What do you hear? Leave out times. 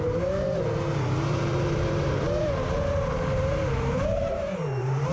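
Emax Hawk 5 FPV quadcopter's brushless motors and 5-inch props whining in flight, the pitch rising and falling continually with throttle.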